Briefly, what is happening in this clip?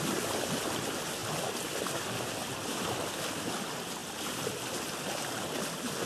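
Sea water rushing along a sailboat's hull under sail, mixed with wind: a steady, even rush that swells a little now and then.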